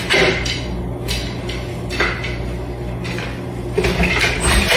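A few short knocks and handling sounds of a food package and container being moved on a kitchen counter, over a low steady hum, with the sharpest knock near the end.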